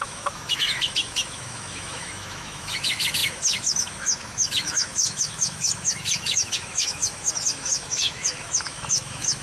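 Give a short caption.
Baya weavers chirping at their nesting colony: scattered high chirps.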